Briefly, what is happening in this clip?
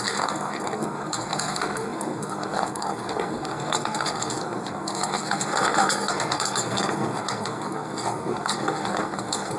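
Pit bull eating dry food from a stainless steel bowl: irregular crunching and chewing, with food and collar tags clicking against the metal bowl.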